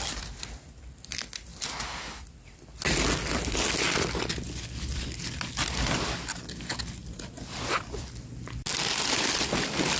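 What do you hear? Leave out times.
Dry fallen leaves crackling and rustling in irregular bursts as a hand digs a wild mushroom out of the leaf litter and soil.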